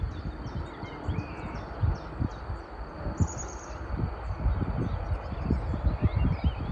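Wind buffeting the microphone in uneven low gusts, with songbirds chirping and calling throughout and a short buzzing trill about three and a half seconds in.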